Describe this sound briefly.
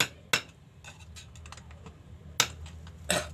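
Sharp metallic clicks and taps from hand tools working at the pinion end of a Toyota Avanza steering rack, coming irregularly in small groups.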